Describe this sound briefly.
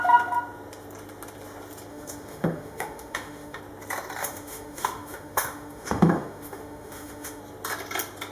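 Hands laying and pressing carbon fiber cloth onto a motorcycle-part mold at a workbench: irregular taps, clicks and rustles of cloth and tools being handled.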